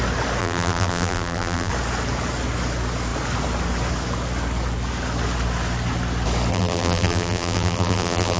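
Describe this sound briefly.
Ranger Tug R21EC motorboat underway: its engine running at a steady speed under a constant rush of water and wind.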